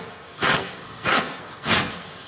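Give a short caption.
Saddle-tank steam locomotive working a train of wagons.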